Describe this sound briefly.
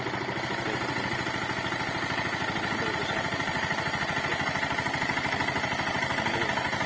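VST Shakti 130 DI power tiller's single-cylinder diesel engine running steadily with a rapid beat while its rotary tiller churns soil.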